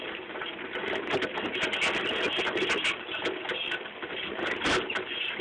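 Saltafoss moped being ridden over rough ground with Paioli hydraulic shocks: engine and rolling noise under a constant clatter of knocks and rattles from the chassis and suspension working over bumps, with a heavier knock about four and a half seconds in.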